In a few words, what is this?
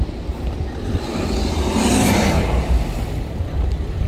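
car traffic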